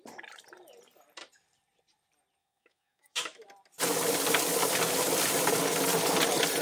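Stainless steel drum chicken plucker running, its spinning floor tumbling scalded broiler chickens against the rubber fingers while a hose sprays water into the drum. It starts suddenly about halfway through, with a steady hum under the rushing and slapping, and cuts off just before the end. Before that there are only faint handling clicks.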